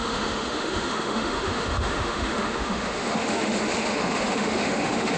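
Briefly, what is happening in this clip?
Shallow mountain stream flowing over stones.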